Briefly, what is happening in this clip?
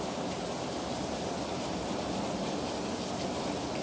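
Heavy rain pouring down steadily in a severe storm.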